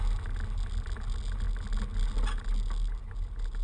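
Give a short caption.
Boat trailer rolling down a paved launch ramp, picked up by a camera mounted on the trailer.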